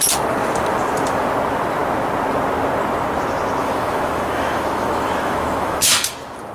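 Two sharp shots from an Umarex Smith & Wesson M29 CO2-powered BB revolver, about six seconds apart, the second one louder. Steady background noise runs under them.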